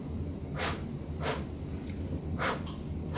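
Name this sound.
blowing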